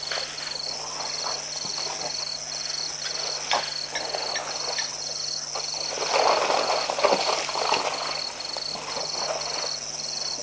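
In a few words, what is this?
insect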